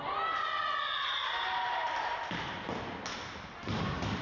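Indoor volleyball rally: high girls' voices shouting, then several sharp thuds of the ball being hit and striking the floor as the point ends, and a referee's whistle blowing near the end.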